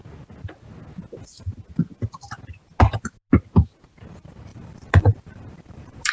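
A handful of short, separate computer keyboard and mouse clicks spread over a few seconds, as text is typed and an item is clicked on screen.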